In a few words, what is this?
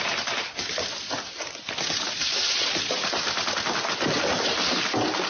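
machine gun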